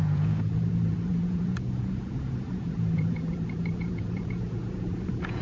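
Federal Signal Thunderbolt 1003 siren winding down after its alert, its rotor and blower coasting to a stop: a low drone that fades out near the end.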